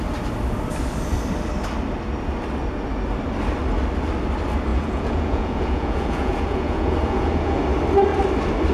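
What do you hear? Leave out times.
Thalys PBKA high-speed electric trainset rolling slowly past on station tracks.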